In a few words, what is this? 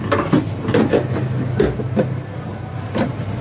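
spice containers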